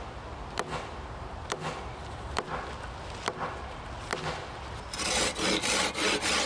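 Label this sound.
hand tools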